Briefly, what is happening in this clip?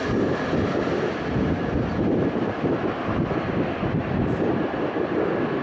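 Small twin rear-engine jet passing low overhead on landing approach.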